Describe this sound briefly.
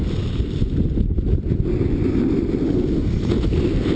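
Snowboard sliding and carving through deep powder snow.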